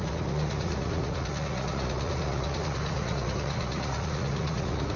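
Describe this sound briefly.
Tractor engine running steadily while it drives a round baler that is picking up and rolling cut grass into a bale, a dense, unbroken mechanical drone.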